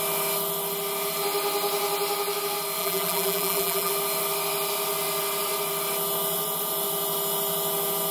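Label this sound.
milling machine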